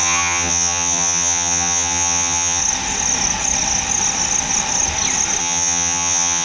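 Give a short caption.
Steady, high-pitched pulsing chorus of insects.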